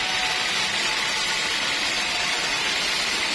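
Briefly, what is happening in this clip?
Sawmill band saw running steadily, its blade cutting lengthwise through a teak log on the carriage: an even, unbroken noise.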